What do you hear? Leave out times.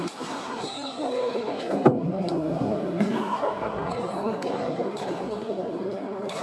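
A pelota ball being struck and bouncing off the walls and floor of an indoor court.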